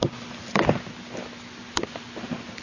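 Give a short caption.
Bare feet walking on wet gravel and mud: irregular sharp clicks and crunches of grit underfoot.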